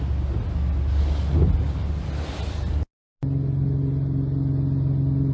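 Wind buffeting the microphone and rushing water from a moving boat, with a low rumble. After a brief cut, a motorboat engine runs at a steady pitch over wake noise while towing a water-skier.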